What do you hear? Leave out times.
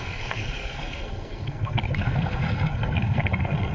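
Scuba divers' breathing underwater: repeated low surges of gurgling exhaust bubbles from the regulators, with a higher hiss now and then.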